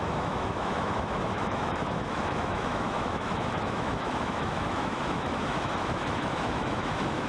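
Steady, heavy wind noise buffeting the microphone of a camera mounted on the outside of a car running at speed down a drag strip, tapering off near the end.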